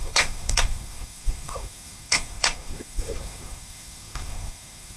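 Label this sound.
laptop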